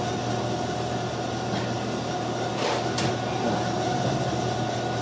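Steady running noise of a city bus heard from inside the cabin: a constant low hum with a faint steady whine above it. Two sharp clicks come close together about two and a half seconds in.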